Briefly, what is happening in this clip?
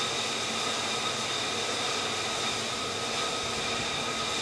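Jet engine running steadily at idle: an even rush with a constant high whine, no change in pitch or level.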